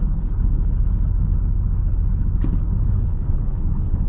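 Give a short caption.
Porsche 718 Boxster S's turbocharged flat-four and road noise heard while driving.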